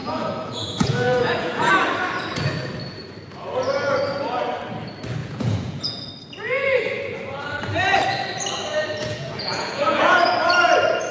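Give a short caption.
A volleyball being struck again and again during a rally, several sharp smacks of serve, set and spike, echoing in a large gym, with players' voices calling over them.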